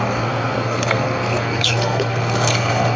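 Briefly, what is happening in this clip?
Rosy-faced lovebird bathing in a water cup, splashing water with its body and wings.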